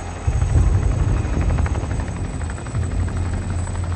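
Airbus Helicopters EC665 Tigre attack helicopter's rotor thudding and twin turboshaft engines running as it takes off and pulls away. The rotor noise steps up about half a second in, then holds steady.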